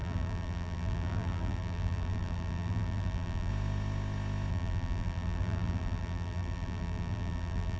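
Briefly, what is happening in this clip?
Steady electrical mains hum, a strong low tone with many higher overtones, holding level throughout.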